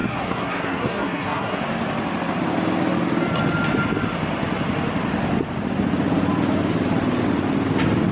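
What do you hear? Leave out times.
Steady outdoor city din of road traffic and a busy station.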